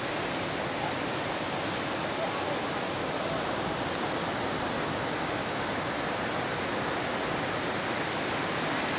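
Ocean surf breaking on a sandy beach: a steady, even wash of breaking waves from a large swell.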